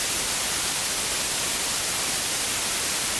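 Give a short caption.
Television static hiss.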